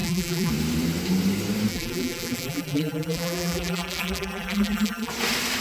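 A steady motor-like hum whose tones slowly rise in pitch, with the crinkle of a plastic bag as frozen chopped coriander and parsley are shaken out of it, about three and a half seconds in and again near the end.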